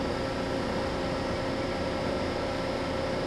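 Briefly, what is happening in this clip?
1999 Toyoda GL5A-63II CNC OD cylindrical grinder running under power, its grinding-wheel spindle turning and its work head just started at 75 RPM: a steady mechanical hum with one constant mid-pitched whine.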